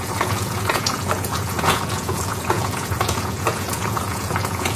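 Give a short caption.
Crab curry bubbling at a steady boil in an open clay pot, with many small scattered pops, while a wooden spoon stirs through it. The curry is being reduced uncovered to thicken.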